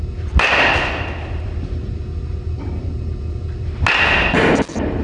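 A baseball bat hitting a ball twice, about three and a half seconds apart. Each hit is a sharp crack with a brief ringing tail, and a few quick clatters follow close after the second.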